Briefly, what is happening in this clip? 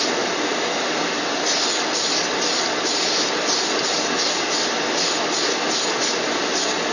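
Aerosol can of Tamiya Surface Primer spraying with a steady hiss, over the constant rush of a spray booth's extraction fan. Several runs of rapid, regular high pulses come and go.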